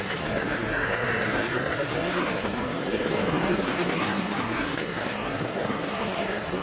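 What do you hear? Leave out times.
AV-8B Harrier II's Rolls-Royce Pegasus turbofan running at hover power.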